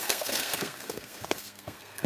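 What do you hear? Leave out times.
Running footsteps on a woodland floor: quick, irregular thuds and crunches of feet on earth, leaves and stones.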